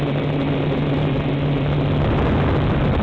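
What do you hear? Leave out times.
A tricopter's electric motors and propellers running, heard close up from its on-board camera: a steady buzz whose pitch drifts slightly up and down.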